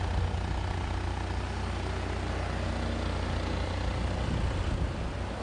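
Steady low rumble of a running vehicle, with an even hiss over it.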